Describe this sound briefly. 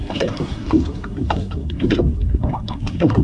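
Water lapping and slapping against the hull of a small drifting boat: irregular small taps and splashes over a faint low steady hum.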